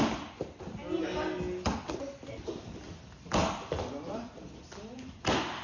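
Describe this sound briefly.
A handheld taekwondo kick paddle being struck by bare-foot kicks.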